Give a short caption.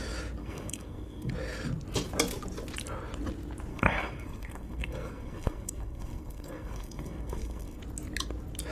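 A person eating close to the microphone: steady chewing with many sharp, wet mouth clicks and a few louder crunching bites.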